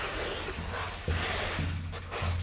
The city museum of Aarau made some parts of the tunnels accessible for the public. Here you here a walk through the narrow tunnel.
Aarau, Switzerland, 14 March 2016, 14:00